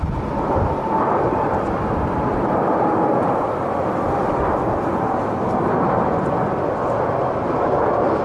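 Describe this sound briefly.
Boeing 747-8's four GEnx jet engines at takeoff power as the airliner rolls down the runway, lifts off and climbs away.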